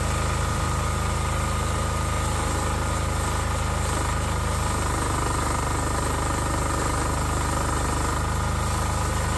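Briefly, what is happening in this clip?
A 10 hp diesel engine driving a homemade permanent-magnet generator, running steadily and loudly.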